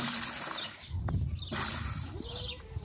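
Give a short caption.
Goats bleating on and off in short calls, with several short splashing bursts of water poured from a plastic jug.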